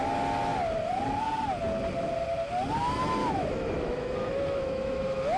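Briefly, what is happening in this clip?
Whine of an FPV freestyle quadcopter's T-Motor F40 II 2400 kV brushless motors spinning DAL 5060 props, gliding up and down in pitch as the throttle changes.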